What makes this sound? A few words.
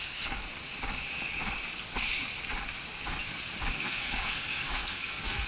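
footsteps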